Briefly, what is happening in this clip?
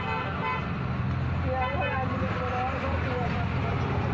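A steady low rumble, like an engine or passing traffic, runs throughout.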